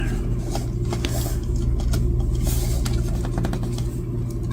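Light plastic clicks and rubbing from a small S.H. Monsterarts Rodan action figure's joints as fingers adjust its feet and arms, scattered irregularly over a steady low hum.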